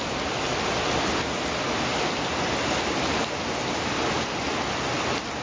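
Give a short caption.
Heavy tropical downpour.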